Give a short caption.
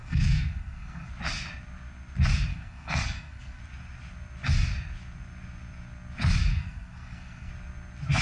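A taekwondo practitioner's strikes and blocks through the pattern Do-San, each technique landing with a short, sharp snap.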